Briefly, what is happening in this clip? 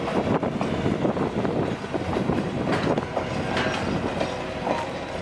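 Passenger train cars rolling past, their wheels clicking over rail joints in an uneven run of knocks over a rumble of rolling noise.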